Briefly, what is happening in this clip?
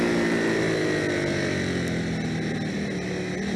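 A 650cc twin-cylinder race motorcycle engine, heard from an onboard camera, revving hard with its pitch climbing again and again through the gears, over a rush of wind.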